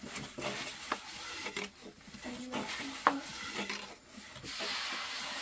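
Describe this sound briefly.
Thin wooden rolling pins rolling and knocking on round wooden boards as flatbread dough is rolled out thin: soft rubbing broken by irregular wooden clicks and knocks.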